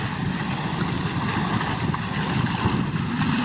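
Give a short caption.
Wind blowing on the microphone with a low, steady rumble, over the wash of waves on open water.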